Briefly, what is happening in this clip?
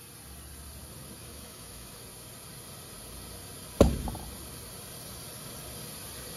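Compressed air hissing through an air-hose chuck on a riding lawnmower tire's valve stem as the tire is inflated. Several sharp knocks and pops break in.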